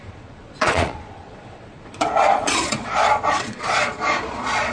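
A spoon knocks once against the pan, then scrapes the pan in rhythmic strokes, about two to three a second, as a pan of thickened, reduced milk is stirred.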